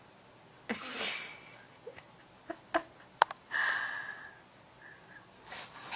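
Boston terrier giving a short high whine about three and a half seconds in, among breathy snuffling noises and a few sharp clicks: the whine of a dog that wants its ball but is afraid to take it from the cat.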